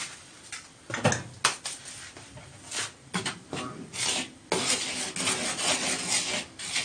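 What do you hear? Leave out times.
Metal spoon stirring dry flour in a plastic mixing bowl, scraping and rubbing against the bowl.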